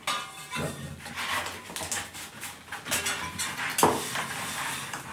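A tubeless road tyre being handled and its bead worked onto a bicycle wheel rim: irregular rubber scuffs, rubs and clicks, with a sharper knock about three and a half seconds in.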